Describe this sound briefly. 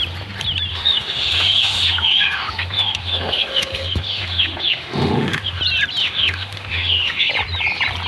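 A flock of young chickens peeping and clucking continuously in a dense chatter of short high calls, with a low pulsing hum underneath.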